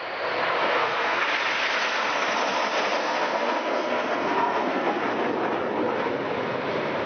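Nine BAE Hawk T1 jets passing in close formation: loud, steady jet-engine noise that swells about half a second in and then holds.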